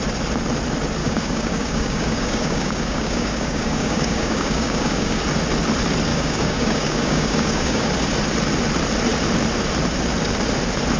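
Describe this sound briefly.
Rain falling on a car's roof and windshield, heard from inside the cabin as a steady hiss with a low hum underneath.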